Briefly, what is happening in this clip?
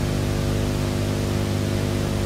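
Steady electrical mains hum with a buzzy stack of overtones over a constant hiss: playback noise on the soundtrack of a silent film, with no recorded sound of its own.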